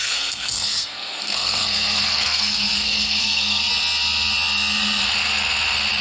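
Large angle grinder switched on just after the start and grinding steadily into a metal part clamped in a vise. The motor hum holds at a constant pitch under the loud grinding noise.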